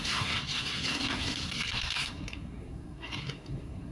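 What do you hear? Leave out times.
Rinsed buckwheat grains pouring from a bowl into a frying pan of stewed vegetables.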